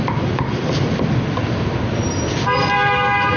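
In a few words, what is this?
vehicle horn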